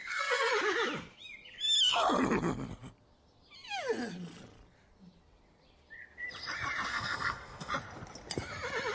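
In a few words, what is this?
horse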